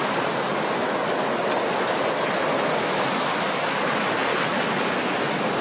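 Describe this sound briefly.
Sea waves crashing into a sea cave.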